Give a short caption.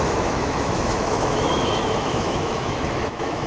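Passenger train hauled by an Alstom diesel-electric locomotive comes by close at hand.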